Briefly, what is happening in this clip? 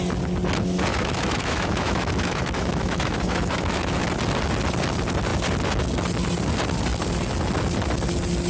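Speedboat engine running steadily at speed, a constant low drone under heavy wind buffeting on the microphone.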